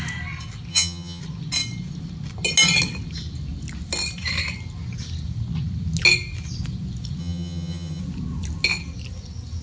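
Metal fork and spoon clinking against a china plate as noodles and vegetables are stirred and scooped. There are about seven sharp clinks at uneven intervals, the loudest about two and a half seconds in, over a low steady hum.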